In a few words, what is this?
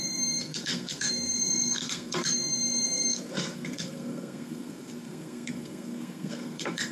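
multimeter beeper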